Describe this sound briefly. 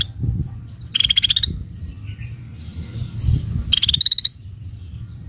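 Scaly-breasted bulbul calling.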